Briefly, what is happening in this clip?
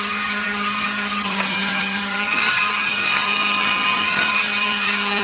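Handheld electric sander running steadily with an even hum, sanding a pine frame.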